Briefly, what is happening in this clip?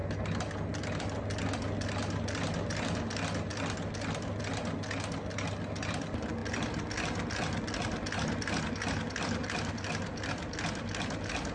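Shoe-sole stitching machine sewing a Dainite rubber sole to the welt: a steady motor hum under a fast, even clatter of the needle stroking.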